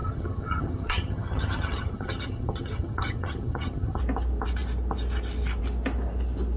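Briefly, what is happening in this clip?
Pencil writing on a sheet of paper: faint scratching with many short strokes and taps, over a steady low hum.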